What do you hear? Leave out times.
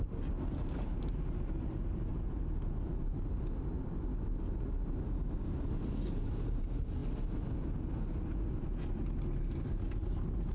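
Steady, loud low rumble of road and engine noise inside a moving car.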